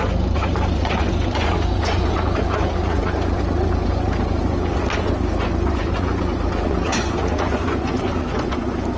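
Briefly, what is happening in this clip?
Kubota U35-4 mini excavator's diesel engine running steadily as the machine tracks forward onto a trailer, with a few sharp knocks as it climbs the ramps.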